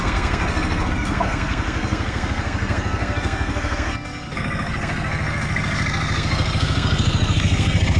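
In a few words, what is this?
auto-rickshaw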